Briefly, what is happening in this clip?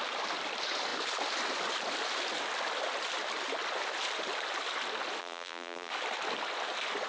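A shallow, rocky river runs over stones with a steady rushing babble.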